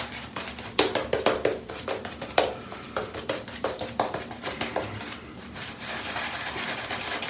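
Shaving brush working shave-soap lather over a stubbled face: a soft wet brushing, with a run of quicker, sharper strokes from about one to five seconds in.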